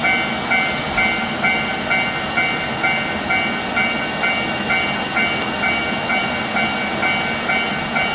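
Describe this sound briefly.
Level-crossing warning bell ringing in a steady, evenly pulsed ding-ding while an 8500 series electric train stands on the crossing.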